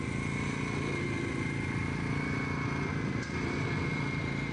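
A small engine running steadily at an even speed, with a constant high whine over it.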